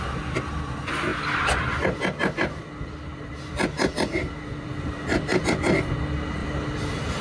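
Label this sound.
hammer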